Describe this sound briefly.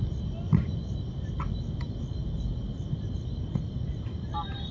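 A football kicked on the pitch.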